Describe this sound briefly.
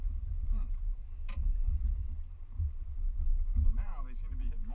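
Wind buffeting the camera's microphone: a low, uneven rumble that swells and drops with the gusts.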